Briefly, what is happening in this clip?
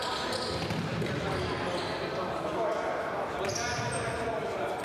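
Futsal match play in a sports hall: players calling out to one another over the thuds of the ball being kicked and bouncing on the hard court floor, with the room's echo.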